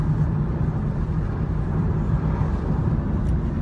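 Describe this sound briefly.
Moving car's road and engine noise heard inside the cabin: a steady low rumble with an even hum underneath.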